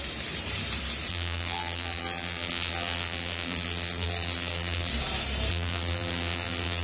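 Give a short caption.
Sliced onions and chopped green chillies sizzling steadily in hot oil in a nonstick pan, stirred with a silicone spatula, with a few light knocks of the spatula against the pan.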